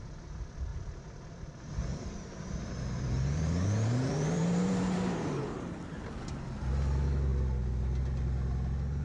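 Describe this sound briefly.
Off-road 4x4 engines, a Toyota Land Cruiser 80's 4.2-litre turbodiesel and a Mitsubishi Pajero Mk3, revving as they pull through deep mud.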